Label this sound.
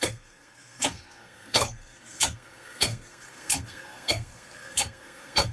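transfer pump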